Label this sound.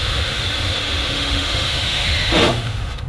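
drill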